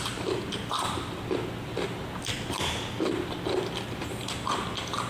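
Close-up crunching of raw cucumber being bitten and chewed, a run of irregular crisp crunches about two a second.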